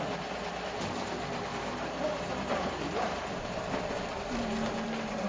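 Small electric motor and gear drive of a rotisserie corn grill running steadily, turning the corn skewers over charcoal, with voices in the background.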